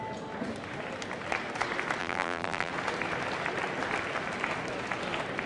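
Boxing arena crowd applauding and clapping at the end of a round. The clapping grows fuller after about a second and a half.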